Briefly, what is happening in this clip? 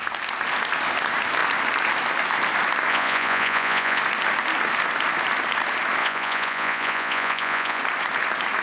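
Audience applauding.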